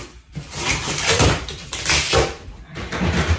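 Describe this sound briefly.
Handling noise from unpacking: irregular rustles and knocks as pieces are moved about.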